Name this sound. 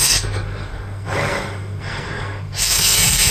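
breathing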